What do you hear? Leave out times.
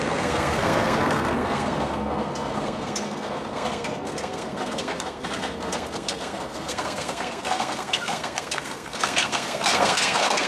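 A car drives past.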